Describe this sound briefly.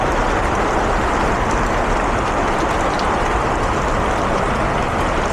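Steady downpour of rain during a storm: a continuous, even hiss of falling water that holds level throughout.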